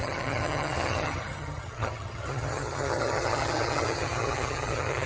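Ford 8210 tractor's six-cylinder diesel engine running steadily as it drives past with a mounted plough, growing louder as it draws close and peaking a little past halfway.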